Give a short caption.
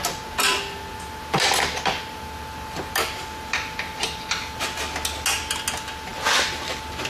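Irregular metallic clicks and clinks of steel exhaust springs being stretched and hooked onto the spring hooks that join a snowmobile's exhaust pipe to its silencer.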